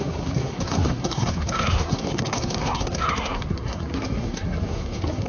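A group of horses galloping, a dense rumble of hoofbeats on dirt. A few short, high, arching calls cut through it about one and a half and two and a half seconds in.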